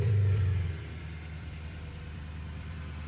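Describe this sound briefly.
BMW E92 M3's V8 engine starting.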